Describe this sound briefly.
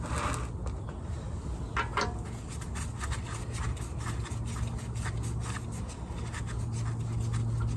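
Loosened wheel nuts being spun off the studs by gloved hand on a Range Rover L322's front wheel: faint scraping and scattered small metallic clicks, a few sharper, over a steady low hum.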